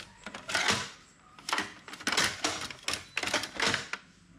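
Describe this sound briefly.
Plastic clacks, clicks and knocks of an HP LaserJet Pro MFP M428dw laser printer's front tray and door being folded and opened by hand.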